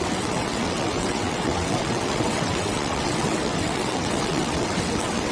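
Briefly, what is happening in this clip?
Steady rushing noise of a wide, fast-flowing river.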